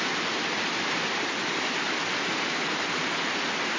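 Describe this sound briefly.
Creek water rushing steadily down a broad, smooth sloping rock face in a white-water cascade: a natural rock waterslide.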